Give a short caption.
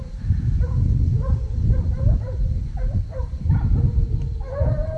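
A pack of hunting dogs barking and baying on the trail of wild boar.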